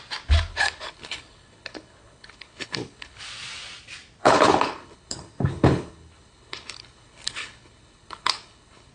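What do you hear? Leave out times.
Scattered metal clinks and knocks of hand tools and bolts being handled while the 8 mm bolts come out of a Honda CR125 engine's outer right-side case cover.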